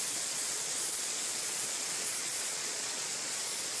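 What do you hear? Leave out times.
Steady rushing of water from a small waterfall and stream.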